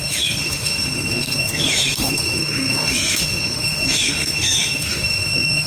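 Outdoor ambience: short descending bird chirps repeated every half second or so over a steady high-pitched insect drone, with a couple of sharp clicks.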